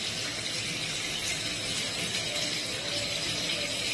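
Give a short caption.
Water running steadily from the inlet hose into a semi-automatic washing machine's wash tub full of clothes: the fill stage of the wash cycle.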